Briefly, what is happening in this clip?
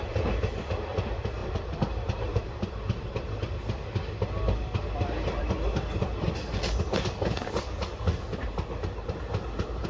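Wheels of a moving passenger train clattering over rail joints, heard from the open door of a coach, over a steady low rumble. The clicks come thick and uneven, without a pause.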